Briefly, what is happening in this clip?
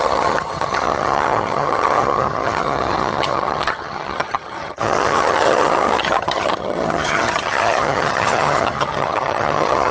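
Skateboard wheels rolling on concrete with a steady rumble, broken by many sharp clacks of the deck popping, landing and sliding into nose-blunt slides on ledges.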